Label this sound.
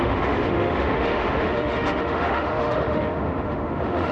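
jet aircraft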